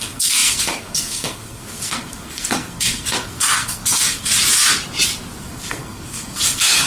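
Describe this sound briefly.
Shuffling footsteps and rustling: a string of short, irregular scuffs and scrapes.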